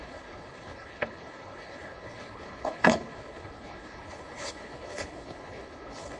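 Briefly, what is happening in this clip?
Folding knife slicing a sausage into rounds on a hard tabletop.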